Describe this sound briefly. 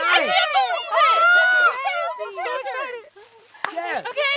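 Several people's excited voices exclaiming and squealing at once, overlapping.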